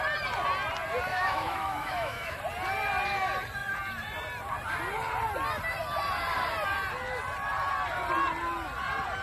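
Crowd of spectators shouting and cheering, many voices overlapping and calling out encouragement to runners going by.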